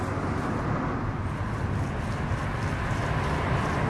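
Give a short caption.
Steady outdoor city background noise with a low rumble of traffic.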